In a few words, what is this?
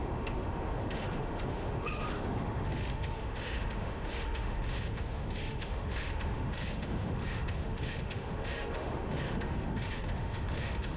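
heavy machinery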